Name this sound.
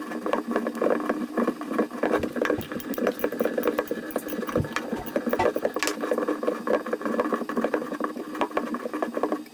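machine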